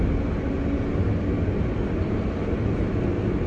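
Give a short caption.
New York City subway train running between stations, heard from inside the car.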